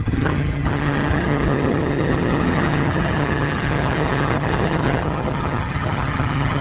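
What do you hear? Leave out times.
Honda CRF300 Rally's single-cylinder engine pulling the bike up a rocky trail, its revs rising and falling over the rocks, with many short knocks and rattles.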